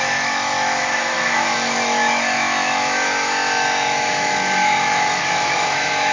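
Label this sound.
machine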